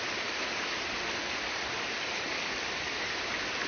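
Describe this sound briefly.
Steady rushing of flowing water, as of a stream, at an even level throughout.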